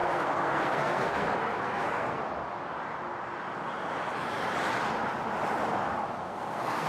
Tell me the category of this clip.
Soundscapes > Other